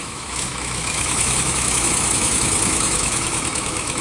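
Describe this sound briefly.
Mahindra 575 DI tractor's diesel engine running loud and low with its loaded trolley stuck in sand. After a short break it drops to a quieter, steady idle.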